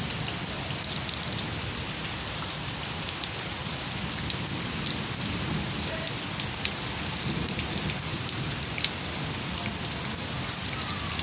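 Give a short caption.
Steady rain falling, with many small ticks of individual drops.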